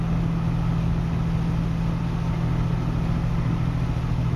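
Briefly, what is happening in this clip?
Engines of the passenger ferry Ile de Vacances II running steadily under way, a loud unchanging low hum with the hiss of water and wind over it.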